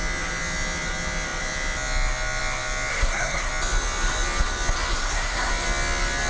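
Electric pet clipper running steadily with a constant motor hum as it shaves mats out of a Persian cat's long fur.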